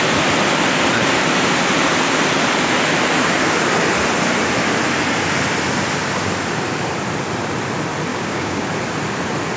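Steady rushing of river water, easing a little over the last few seconds.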